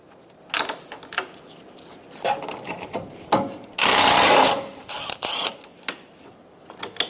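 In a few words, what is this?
power ratchet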